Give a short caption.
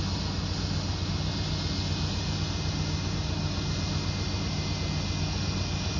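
Airbus A319 jet engines idling: a steady high whine over a low rumble, unchanging throughout.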